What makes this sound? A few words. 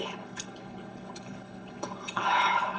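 spoon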